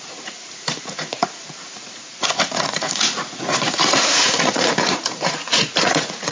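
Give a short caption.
Stiff plastic and cardboard packaging of a model car's windowed display box being pulled and peeled by hand. It starts with a few scattered light clicks.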